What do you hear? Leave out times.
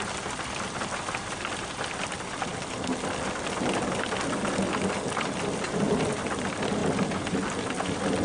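Heavy rain pattering on a hard surface, a dense crackle of drops throughout.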